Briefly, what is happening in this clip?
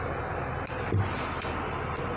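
Scattered light metallic clicks of hand tools working the bolts on a bus AC compressor's cylinder head.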